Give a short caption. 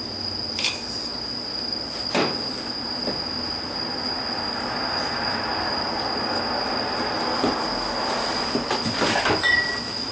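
Kitchen handling sounds.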